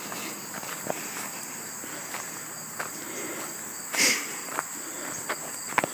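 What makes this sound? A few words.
insects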